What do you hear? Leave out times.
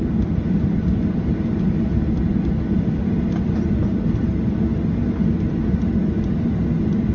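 Steady low rumble inside a jet airliner's cabin as it taxis after landing, its engines at idle.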